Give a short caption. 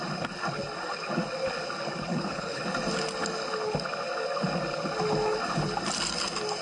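Water rushing and splashing along the hull of a Musto Skiff sailing dinghy under way, with many small splashes in a steady wash.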